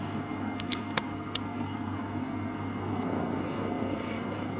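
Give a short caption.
An African elephant feeding at a bush close by.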